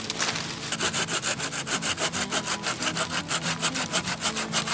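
Bahco Laplander folding saw cutting through a thin wooden branch with quick, even back-and-forth strokes, about four to five a second.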